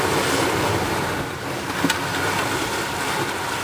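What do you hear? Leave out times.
Sailing trimaran at speed in rough seas: a steady rush of water past the hulls and wind, with a few sharp knocks or slaps of water against the hull and window.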